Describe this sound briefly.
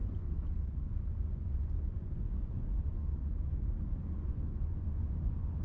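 Car being driven, heard from inside the cabin: a steady low engine and road rumble.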